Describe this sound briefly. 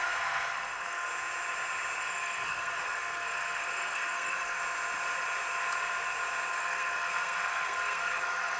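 Electric motors of a radio-controlled scale Hako street sweeper and its spinning side brushes, a steady whine over a hissing brush noise.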